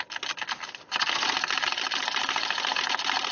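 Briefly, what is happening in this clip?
Socket ratchet clicking rapidly while a 19 mm bolt on the BMW Z3's rear differential bushing is turned out.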